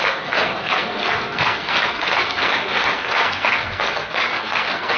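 An audience applauding: many people clapping, at first roughly together in a beat, then as a denser, uneven applause.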